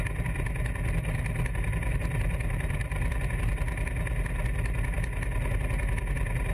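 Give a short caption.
Ducati 1098S's V-twin motorcycle engine running on the road.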